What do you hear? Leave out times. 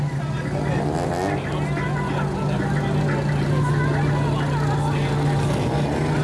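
Drag-racing cars running at full throttle, engine pitch climbing through the gears and dropping at each shift, repeated several times.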